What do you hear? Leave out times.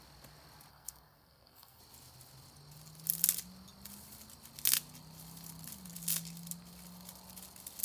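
Small dry twigs snapped by hand: a series of sharp, irregularly spaced cracks, with a steady high insect drone behind them.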